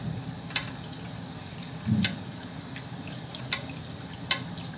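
A dough round frying in oil in a stainless steel saucepan while oil is spooned over it with a metal spoon: a low, steady sizzle with dripping and a few sharp clicks. The oil is still only warm, not very hot, so the frying is gentle; the basting is what makes the dough puff.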